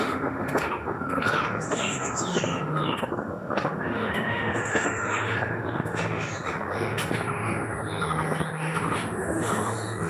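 Small birds chirping: a scatter of short, high calls over a low steady hum, with a faint high whine joining about six and a half seconds in.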